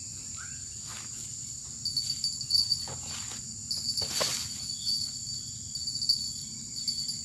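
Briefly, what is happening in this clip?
Steady high-pitched chorus of insects chirring, with a few short knocks and rustles over it.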